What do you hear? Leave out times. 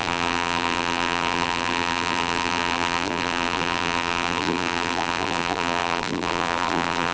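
A machine running steadily, like an engine idling, with a fine rapid low pulsing and a faint steady hum; faint voices are mixed in. The level steps down abruptly several times where the footage is cut.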